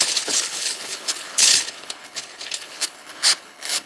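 Footsteps and rustling on leaf litter and dirt as a person walks past, with one louder short rustling noise about one and a half seconds in, then a few faint ticks.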